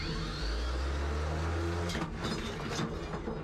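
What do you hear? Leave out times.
A 3 lb combat robot's weapon motor whining while it drives into and batters broken coffee-maker parts.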